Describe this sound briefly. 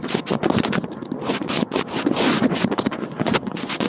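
Close-miked crunchy scraping and crackling as a pen-like tool is drawn through crumbly black material on a board, in many small irregular crunches.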